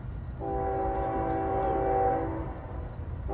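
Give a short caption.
An approaching diesel locomotive sounding its multi-chime air horn: two long blasts.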